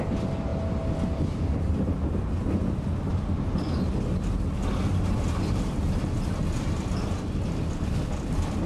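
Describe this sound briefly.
Tram running along its tracks, heard from on board.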